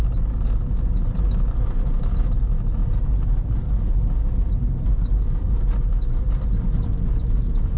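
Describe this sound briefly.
Inside the cabin of a 2010 Skoda Fabia II, its 1.6 TDI four-cylinder diesel runs at low city speed. A steady low rumble of tyres on a wet, cobbled street goes with it.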